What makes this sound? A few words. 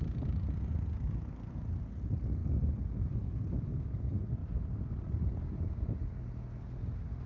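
crane engine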